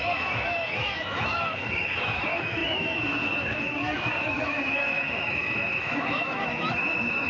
Liebigstraße, Frankfurt am Main, Deutschland - 12th February 2022
This is a recording I was hesitating to upload. It documents sounds of a demonstration of people, who think that their freedom is in danger cause of the pandemic measures that were taken by local governments as well as the federal government in Germany. So this documentation does not seek to propagate the topics the demonstraters would like to spread, but rather to give them to listen to as a puzzeling event. The recording starts at the park and walks within the domonstration for a while at different heights. At a certain point I stand aside and the demonstrators pass by. I join them again until the demonstration is stopped due to certain terms (wearing masks beyond others) they did not fulfill. Several police anouncements are heard. I then switched sides and stand with some people who demonstrated against this demonstration, shouting slogans like: "Maske auf, Nazis raus".